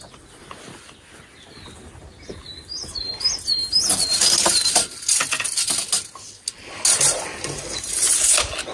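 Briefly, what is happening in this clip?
A small songbird singing three short phrases of quick, repeated down-slurred notes, with a few light knocks between them.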